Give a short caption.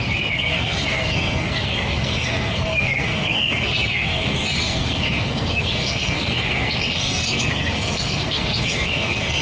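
Chorus of frogs: a continuous dense mass of short high chirping calls.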